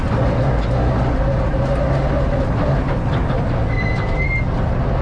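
Subaru R4 rally car heard from inside the cockpit, its engine running steadily with a constant mechanical din and rattle.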